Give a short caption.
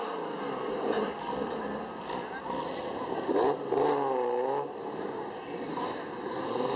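Classic cars driving slowly past one after another, engines running.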